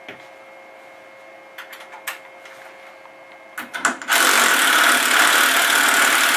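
Cordless power tool running steadily for nearly three seconds, spinning the nut down onto the power steering pump pulley, then stopping abruptly. Before it come a few light clicks of the nut and tool being handled.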